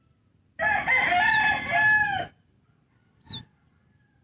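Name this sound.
rooster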